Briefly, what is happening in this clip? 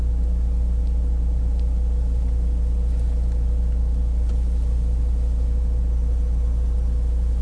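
Volvo V70 2.4 D5 five-cylinder turbodiesel idling steadily, heard from inside the cabin as a constant low hum.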